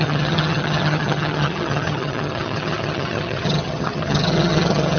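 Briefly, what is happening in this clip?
John Deere 5050D tractor's three-cylinder diesel engine running as it tows a trailer over a rough gravel road.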